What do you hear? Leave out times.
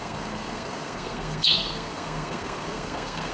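Sparrow chirping.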